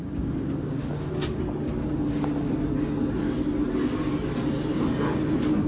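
Hotel elevator running: a steady low mechanical hum with a faint drone that grows gradually louder, with a few light ticks.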